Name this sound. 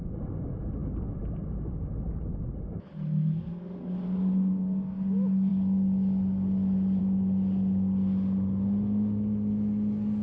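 jet ski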